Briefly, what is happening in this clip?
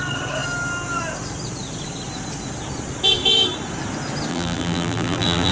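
Street ambience with a steady rumble of passing traffic.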